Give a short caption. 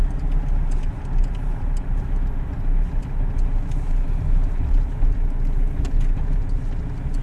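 A car driving, heard from inside: steady low engine and road rumble with scattered light rattling clicks.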